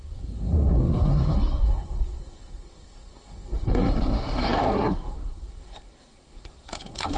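Wind buffeting the balloon payload camera's microphone in two rumbling gusts of about a second and a half each, then a short run of sharp clicks and knocks near the end.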